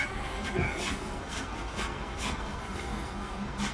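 Steel wire saw drawn back and forth through PVC pipe, a soft rubbing rasp with several faint strokes. The wire cuts by friction heat, melting the plastic, and is close to finishing the cut.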